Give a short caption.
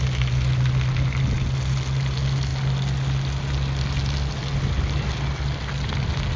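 Toyota Land Cruiser Prado SUV's engine running at low revs as it crawls over a muddy off-road track.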